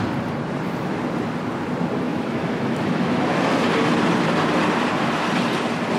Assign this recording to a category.
Soundscapes > Urban